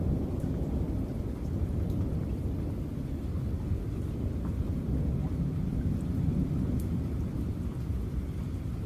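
Steady, low, muffled rumble of rain and distant thunder, with a few faint ticks.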